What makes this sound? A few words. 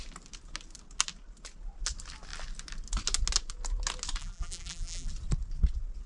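crackling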